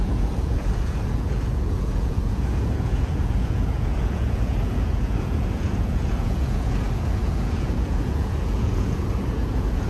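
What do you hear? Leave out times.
Steady low rumble of a moving ferry heard from its open deck: the engines and propellers driving the boat, with the churning wake and wind on the microphone mixed in.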